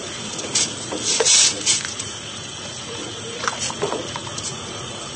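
A wooden spoon stirring noodles in a steel pot of soup: the liquid swishes and the spoon ticks and scrapes against the pot. The loudest moment is a brief swish about one and a half seconds in.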